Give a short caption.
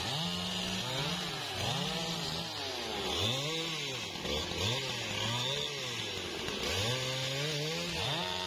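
Two two-stroke chainsaws, a Husqvarna 395 XP and a Stihl, cutting felled teak logs. The engines rev up and fall back again and again as the chains bite and are eased off, with the two saws' pitches overlapping.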